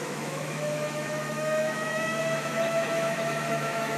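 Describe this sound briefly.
The Great Elephant of Nantes' diesel-driven hydraulic system working as the trunk lifts: a steady low hum under a whine.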